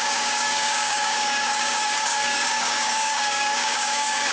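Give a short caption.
Milwaukee M12 mini band saw running and cutting dry through a 1/2-inch cold-rolled steel rod that is turning in a lathe, with the lathe's steady hum underneath. The saw's pitch sags slightly under load.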